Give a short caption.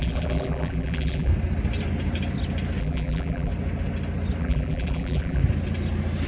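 An engine idling steadily nearby, a low even hum.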